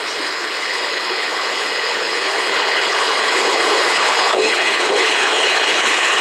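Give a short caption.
JR Shikoku 1000 series diesel railcar pulling away at low speed and running close past.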